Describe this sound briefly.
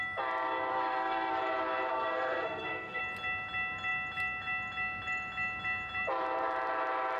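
Amtrak Siemens Charger diesel locomotive sounding its multi-note air horn in blasts of long, long, short, long, long as it approaches, the last blast the longest. After the horn stops, the train's wheels rumble and clatter over the rails as the bilevel passenger cars pass close by.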